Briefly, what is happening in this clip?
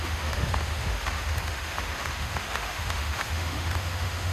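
Rain falling steadily as an even hiss with scattered sharp drop ticks, over a low rumble that comes and goes.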